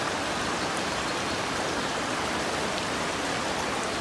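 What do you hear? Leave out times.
Rocky mountain stream rushing steadily over stones and small cascades.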